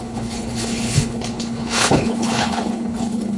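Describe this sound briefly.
Handling noise from a phone being moved about.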